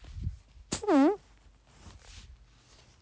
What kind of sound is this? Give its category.
Sound effects > Other